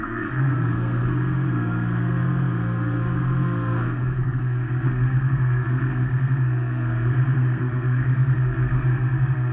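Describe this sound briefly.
Twin brushless electric motors and propellers of an RC Catalina PBY model seaplane running in flight, heard from a camera on the airframe: a loud, steady buzzing drone whose pitch steps up and down with throttle changes.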